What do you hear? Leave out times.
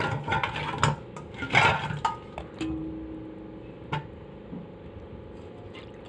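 A steel slotted skimmer clinks against a steel pot as fried bread slices are dipped in milk and lifted out dripping.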